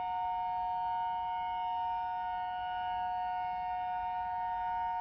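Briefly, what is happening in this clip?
Locomotive's two-tone horn sounded in long blasts as the train approaches.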